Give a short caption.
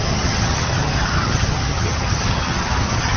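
Electric 1/10-scale RC touring cars racing on a track: a string of high motor-and-gear whines rising in pitch as cars accelerate one after another, over a steady bed of outdoor noise.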